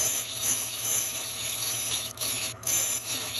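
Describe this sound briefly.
Walnut blank turning on a wood lathe while a thin parting tool cuts grooves into it: a steady scraping of the tool on the wood over the low hum of the lathe motor.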